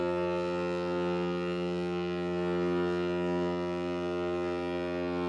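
Ship's horn sounding one long, steady blast.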